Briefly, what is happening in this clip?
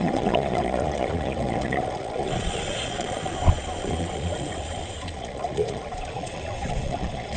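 Scuba breathing heard underwater through the camera housing: a steady bubbling rush of water.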